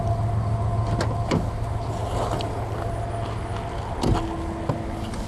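Nissan 240SX (S14) driver's door being opened: a couple of sharp clicks from the handle, then a loud latch thump a little past halfway, over a steady low hum.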